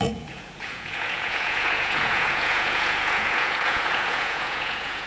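Audience applause that builds about a second in, holds steady and fades toward the end, preceded by a single sharp knock just after the start.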